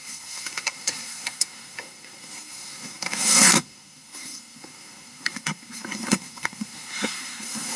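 Hands working the ribbed roll-top cover of a car's centre console: scattered light clicks and plastic rattles, with a short slide ending in a sharp snap about three and a half seconds in.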